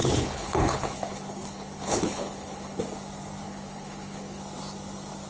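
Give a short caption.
Plastic clicks and knocks of a Beko front-loading washer-dryer being loaded: the door pushed shut, the detergent drawer pulled out, and a tub of detergent pods handled.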